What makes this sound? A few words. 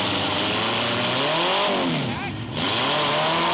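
car engine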